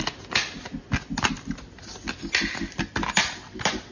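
Blu-ray disc cases and box-set packaging being handled: a run of sharp plastic clicks and snaps with rustling and sliding between them, the loudest clicks past halfway.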